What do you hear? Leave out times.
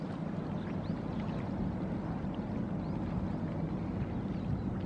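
Small coastal tanker's diesel engine running with a steady low hum, over the splashing of water pouring from an outlet in the tanker's side into the sea. Faint short high chirps come and go above it.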